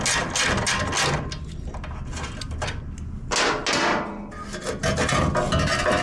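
Hand socket ratchet clicking quickly, about five clicks a second, as it backs out a muffler bolt, then one loud clank about three and a half seconds in and more scattered clicks near the end.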